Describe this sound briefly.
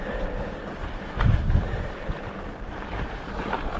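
Mountain bike rolling over a rocky dirt trail.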